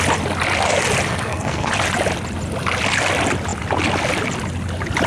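Shallow water sloshing and splashing around the legs of people wading through it while dragging a fishing net, in swells about once a second with each stride.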